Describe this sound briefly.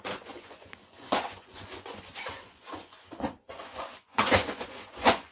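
Cardboard mattress box and the plastic-wrapped rolled foam mattress inside it rustling and scraping in several short bursts as the mattress is worked loose.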